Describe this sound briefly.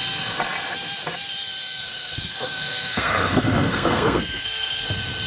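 Makita cordless drill spinning a wire brush against a rusty suspension lower control arm, scouring off surface rust.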